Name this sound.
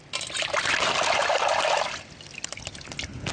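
water splashing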